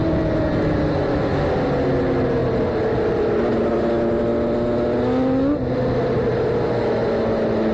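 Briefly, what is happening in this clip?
A ported 2002 Yamaha Banshee's 350cc twin-cylinder two-stroke engine running through Rocket expansion-chamber pipes under way.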